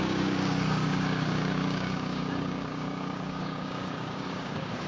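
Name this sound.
vehicle engine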